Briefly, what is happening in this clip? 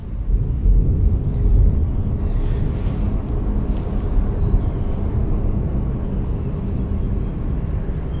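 Wind buffeting the microphone.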